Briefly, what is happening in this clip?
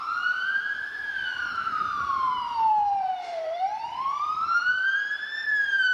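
Fire engine and ambulance sirens on a call.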